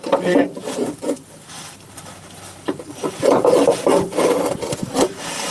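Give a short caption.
Crowbar prying at a rear leaf-spring shackle and its rubber bushings: repeated metal knocks, clanks and scrapes.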